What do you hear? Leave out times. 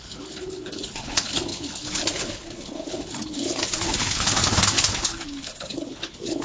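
Domestic pigeons cooing continuously, with several louder rushing bursts of noise.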